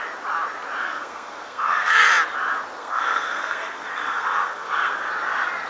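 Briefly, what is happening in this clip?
A large flock of rooks cawing: a steady chorus of many overlapping calls.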